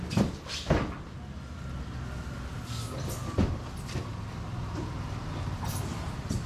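A vehicle engine idling with a steady low hum, with a few sharp knocks and clatters scattered through it.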